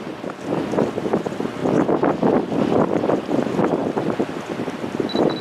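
Gusty wind buffeting the microphone in irregular knocks, over faint sound of an approaching Norfolk Southern EMD locomotive and its train; two brief high squeaks near the end.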